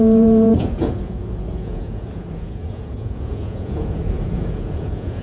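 A loud, steady buzzing tone lasting under a second at the start, then a click with a brief shorter buzz, over the low rumble of a tow truck's engine running inside the cab.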